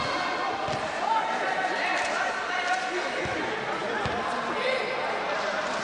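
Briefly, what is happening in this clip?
A basketball is dribbled and bounced on an indoor sports-court floor, with repeated knocks all through, over the players' voices calling out.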